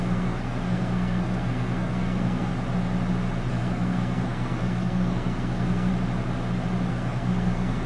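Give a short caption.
A steady low hum over a faint even hiss, wavering slightly without stopping.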